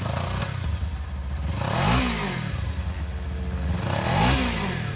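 Kawasaki Ninja 300's twin-cylinder engine idling, revved twice with quick blips of the throttle, about two seconds apart, each rising and falling back to idle.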